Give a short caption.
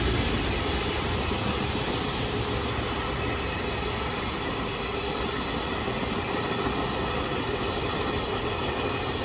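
Electric-hauled container freight train passing through.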